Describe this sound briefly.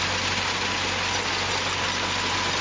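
Sugar cane harvester's engine running steadily under load as the machine cuts through standing cane, with a dense rattle and crackle of stalks being cut and fed through.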